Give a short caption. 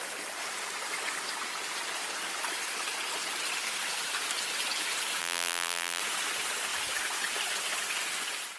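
Small woodland brook trickling over stones.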